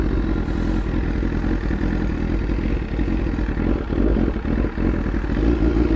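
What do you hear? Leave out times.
BMW S1000RR superbike's inline-four engine idling just after being started.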